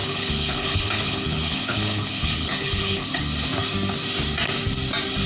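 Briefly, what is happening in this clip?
Food sizzling in a steel pan while a wooden spoon stirs it, with scattered light knocks of the spoon against the pan.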